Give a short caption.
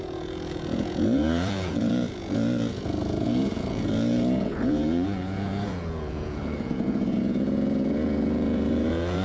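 Kawasaki dirt bike engine under way, revving up and easing off again and again, its pitch climbing and dropping with each burst of throttle and gear change.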